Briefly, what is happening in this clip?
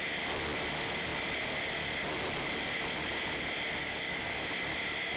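Align T-Rex 500 electric RC helicopter in flight, recorded from on board: a loud, steady motor and gear whine with one constant high tone and one lower tone over the rush of the spinning rotor.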